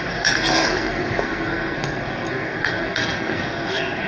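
A handful of light, sharp clinks, metal hand-mixer beaters knocking against a glass mixing bowl, spaced irregularly over a few seconds.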